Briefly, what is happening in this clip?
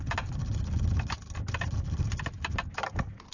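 Pulley puller being turned with a wrench to press the pulley off a power steering pump shaft.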